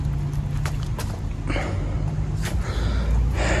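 A few faint footsteps on pavement over a low, steady hum.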